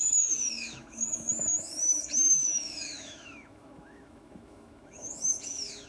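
A large rubber duck squeaked by hand several times, each squeak a high whistle that falls in pitch as the air runs out. There are about four in quick succession, then a pause, then one more near the end.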